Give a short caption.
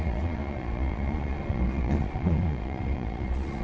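Running sound of a Sapporo streetcar A1100 low-floor tram heard from inside the car.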